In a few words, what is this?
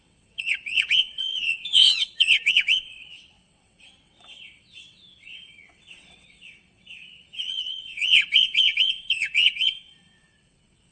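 magpie-robin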